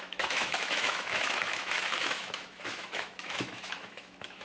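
Paper takeout bag and sandwich wrapper crinkling and rustling as they are handled. The crinkling is busiest in the first three seconds, then quieter with a few sharp crackles.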